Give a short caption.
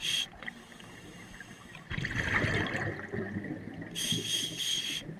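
Scuba diver's regulator breathing underwater: a hissing inhalation.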